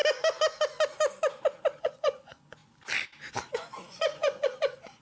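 A man laughing hard: a fast run of high-pitched "ha" pulses, about six a second, for nearly three seconds, a gasp for breath, then a second, shorter run of laughs and another sharp breath in near the end.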